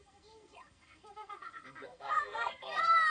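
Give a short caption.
Young children's voices calling and chattering while they play.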